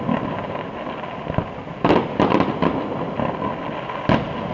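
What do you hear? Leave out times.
Fireworks display going off: a continuous run of bangs and crackling from bursting shells, growing dense in several spells.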